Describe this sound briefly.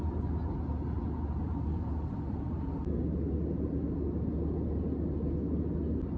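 Steady cabin noise of an Airbus A320 airliner heard inside the cabin: a loud, even, deep rumble of the engines and rushing air.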